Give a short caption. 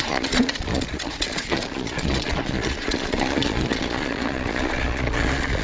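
Wind buffeting the microphone of a camera on a mountain bike riding a dirt trail, with tyre rumble and the bike rattling and knocking over roots and bumps.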